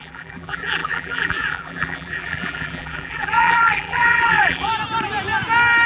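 People shouting: faint chatter, then from about halfway a run of four loud, long, high-pitched yells, each rising and falling in pitch.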